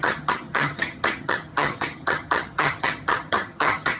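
Several people clapping their hands in time, a steady beat of about four claps a second with a stronger clap roughly once a second: hand-clapping practice to keep a 16-beat rhythm accurate.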